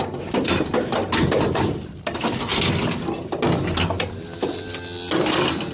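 Metal livestock trailer gate and panels rattling and clanking in a rapid, uneven run of knocks.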